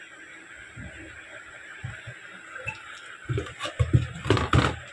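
A bare computer motherboard handled on a workbench: the hand sliding over it, then a cluster of knocks and clatter about three and a half seconds in as the board is lifted and turned, over a steady background hiss.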